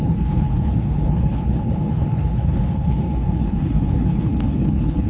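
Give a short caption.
Airliner cabin noise in flight.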